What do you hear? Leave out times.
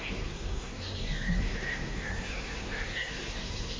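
Songbirds singing.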